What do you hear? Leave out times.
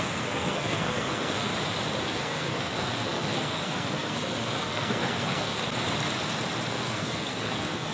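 Steady rush of a muddy river running fast over shallow rapids, with whitewater churning.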